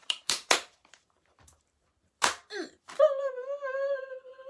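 A few sharp taps in quick succession, then a woman humming one long held note with a slightly wavering pitch.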